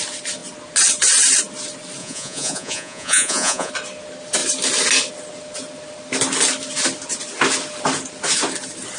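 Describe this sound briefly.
A Kentamed 100 W electrosurgical unit in use, coagulating small blood vessels.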